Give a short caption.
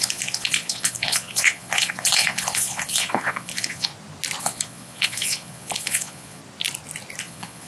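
White Pomeranian eating soft noodles in black bean sauce.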